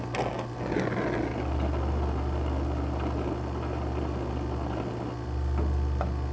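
A low, steady hum with a few light clicks and a short hiss about half a second in, as a hand works the valve on a brass refrigeration gauge manifold.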